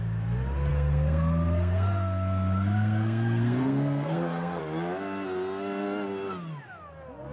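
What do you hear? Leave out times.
Rock-crawling buggy's engine revving up in a long rising pull, wavering on and off the throttle at high revs.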